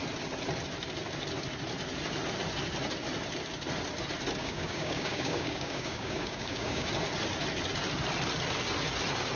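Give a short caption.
Hailstones pelting a vehicle's roof and windshield.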